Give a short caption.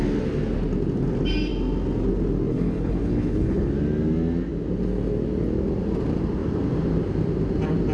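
Vespa PX150's single-cylinder two-stroke engine through an aftermarket SIP Road 2.0 exhaust, under way and pulling through its gears: the revs climb in each gear and drop at each shift, several times over. A few short high beeps come from the traffic around it.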